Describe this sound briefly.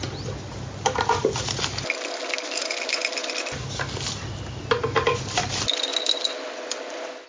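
A small screwdriver turning screws into the base plate of a coin bank: faint scattered clicks and light scraping.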